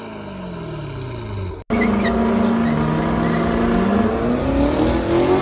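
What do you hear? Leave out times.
Chevrolet Corvette V8 revved through a loud aftermarket exhaust, the revs falling away after each blip.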